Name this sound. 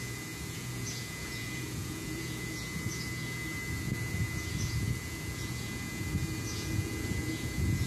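machine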